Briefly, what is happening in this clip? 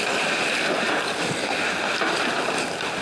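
A hand rustling and scooping through dry pine-shaving bedding, a soft continuous rustle with a few faint light ticks.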